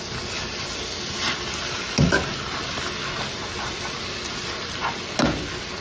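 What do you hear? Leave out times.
Thin-sliced beef and onions frying in a stainless steel skillet, sizzling steadily as they are stirred with a spoon. Sharp knocks of the spoon against the pan come at irregular moments, a dozen or so.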